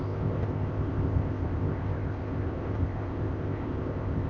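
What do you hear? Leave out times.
MTR M-train metro car heard from inside while running at steady speed through a tunnel: a steady rumble of wheels on rail with tunnel noise and a faint steady hum.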